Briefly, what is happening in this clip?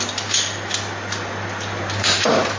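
Irregular clicks, taps and rustles of hands working electrical cable and a plastic outlet while a temporary outlet is wired on, over a steady low hum.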